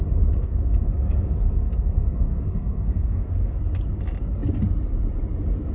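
Car driving on a street, its engine and tyre noise a steady low rumble heard inside the cabin.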